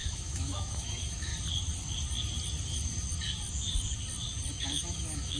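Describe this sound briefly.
Steady chorus of insects trilling at a high pitch, with scattered shorter chirps over it and a low rumble underneath.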